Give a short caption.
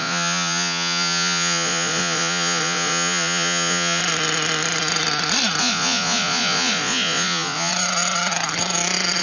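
Small glow-fuel nitro engine of a Kyosho Inferno NEO ST 3.0 RC truggy running: a steady buzzing idle broken by repeated short throttle blips that rev up and fall back.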